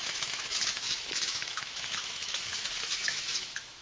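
Irregular crackling and rustling of leafy brush and dry undergrowth, as someone moves and steps through it.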